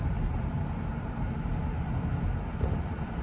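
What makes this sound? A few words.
car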